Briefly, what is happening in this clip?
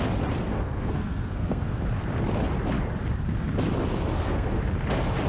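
Wind buffeting the microphone of a skier moving downhill, a steady heavy rumble, with skis hissing and scraping over packed, tracked-up snow in surges as he turns.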